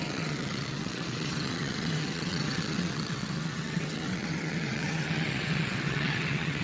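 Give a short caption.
A field of quarter midget race cars' small single-cylinder engines running together at caution pace, with several engine notes rising and falling in pitch.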